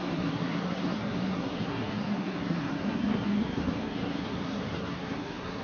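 Steady rushing outdoor noise with a low hum underneath, unchanging throughout.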